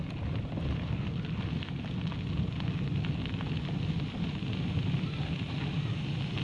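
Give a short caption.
Steady wind rumble on a moving action camera's microphone at about 17 km/h, with crackle and scattered small ticks from tyres rolling over a gravel path.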